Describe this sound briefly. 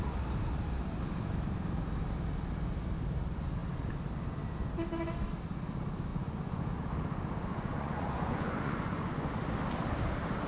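Motorcycle ride through traffic heard from a helmet-mounted camera: the bike's engine runs steadily under constant road and wind noise. Other vehicles' horns toot briefly several times.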